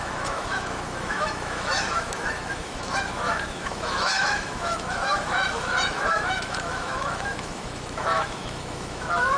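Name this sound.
honking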